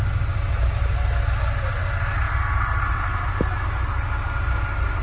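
A steady low rumble with a faint hum over it, engine-like, and a single small click about three and a half seconds in.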